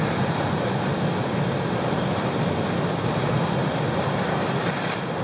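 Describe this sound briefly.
Pacific Ocean surf breaking and washing in foam over shoreline rocks: a loud, steady rushing roar.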